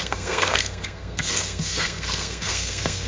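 A sheet of paper mold liner being creased and smoothed by hand on a wooden table: rustling and rubbing as the palms press folds into the paper and slide it across the wood, with a few soft taps.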